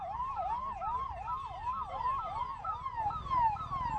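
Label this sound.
siren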